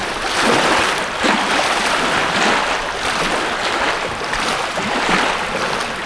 Soundscapes > Nature
lake shore-day-waves 1
Ambient recording in a lake shore. Medium wind. Some seagulls and dogs might be heard.